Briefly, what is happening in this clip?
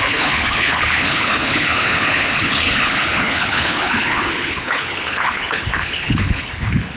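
Mountain river rushing over rocks in small cascades, a steady whitewater hiss.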